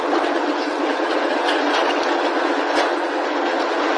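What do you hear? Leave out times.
A narrow-gauge diesel locomotive hauling a train of steel sugar-cane wagons past, the wagon wheels clattering over the rail joints in a run of quick clicks.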